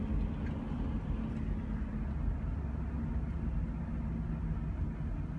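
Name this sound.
car engine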